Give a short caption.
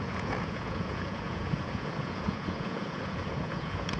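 Steady outdoor background noise of distant city traffic.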